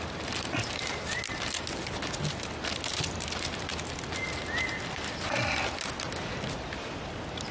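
Bundle of long plant stalks rustling and crackling as they are handled and tied by hand, with many short sharp crackles and one louder crunch about five and a half seconds in.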